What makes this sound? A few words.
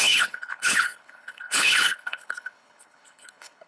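circular saw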